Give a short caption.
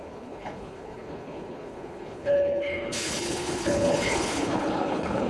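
Interior running sound of an Eidan 03 series subway car: rail noise with an electric motor whine falling in pitch as the train slows.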